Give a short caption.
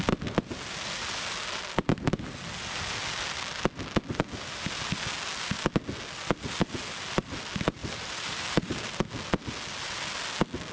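Fireworks display: aerial shells bursting in a rapid, continuous string of sharp bangs over a steady crackling hiss.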